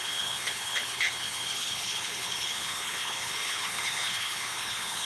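Handheld electric rotary tool running steadily with a high whine, its spinning bit grinding down a thickened toenail.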